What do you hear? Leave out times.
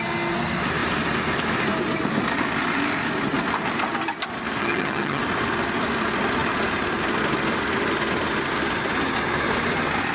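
Diesel engine of a JCB backhoe loader running steadily while the machine sits stuck deep in mud.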